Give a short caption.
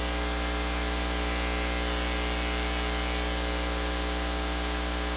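Steady electrical mains hum with a dense stack of buzzy overtones, under a layer of hiss, unchanging.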